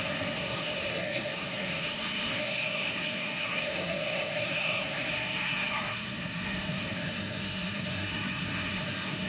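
C.R. Onsrud Panel Pro 145G16C CNC router running with a loud, steady machine hum. Several higher whining tones over it drop out about five and a half seconds in.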